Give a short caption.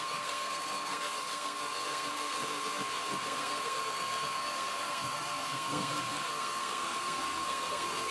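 Electric pressure washer running steadily: a constant motor whine over a continuous hiss of water spray.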